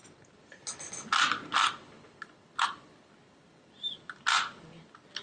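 3x3 plastic Rubik's Cube being twisted by hand: sharp plastic clacks as its layers turn, about four loud ones at uneven intervals with quieter clicks between.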